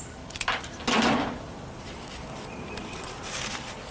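Light rustling and small clicks of leafy, berry-laden stems being handled and pushed into a flower arrangement, with one louder short rustle about a second in.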